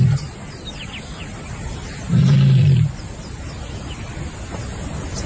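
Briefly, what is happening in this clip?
Lion calling.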